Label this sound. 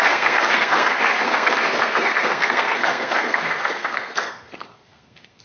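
applause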